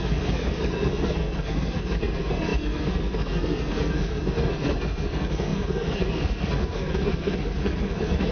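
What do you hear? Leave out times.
Freight cars, open hoppers and boxcars, rolling past: a steady, unbroken noise of steel wheels on the rails.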